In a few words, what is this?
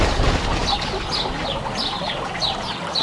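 birds and fountain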